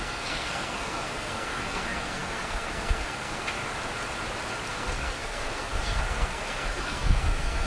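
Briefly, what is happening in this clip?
AV-8B Harrier's Rolls-Royce Pegasus turbofan running at low power as the jet taxis, a steady high whine over a low rumble.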